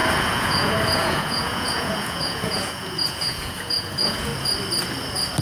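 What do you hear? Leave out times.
Crickets chirping steadily in the dark, a faint high pulsing.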